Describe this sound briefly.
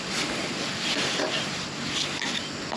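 Hot water poured from a gooseneck kettle into the small water tank of a portable hand-pump espresso maker, its pitch rising slowly as the tank fills. A brief loud hiss of noise comes just before, and light clicks and taps follow as the maker's parts are screwed back together.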